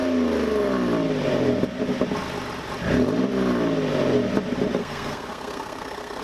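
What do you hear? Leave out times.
Holden VE Commodore SV6's 3.6-litre V6 idling and revved in short throttle blips, exhaust cut-outs first closed so it breathes through the mufflers and straight-pipe centre section.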